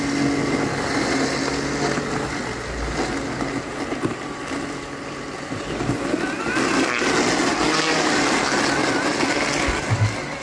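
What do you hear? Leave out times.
Landxcape LX790 robot lawn mower running, its motors humming as it drives and cuts through tall wet weeds.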